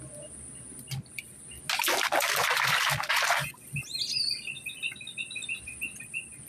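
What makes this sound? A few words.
water splash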